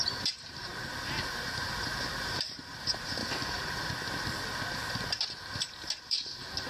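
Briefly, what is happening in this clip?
Combat lightsaber blades striking each other in sharp clacks.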